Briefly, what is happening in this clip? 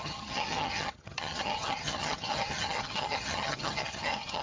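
Hand-cranked ice auger boring through lake ice.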